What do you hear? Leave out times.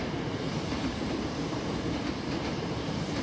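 Electric commuter trains running on the Chūō Line tracks below.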